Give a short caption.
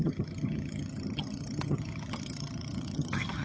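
Water sloshing and splashing around people moving and reaching about chest-deep in a lake.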